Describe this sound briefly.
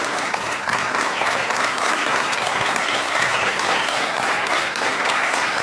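Congregation applauding.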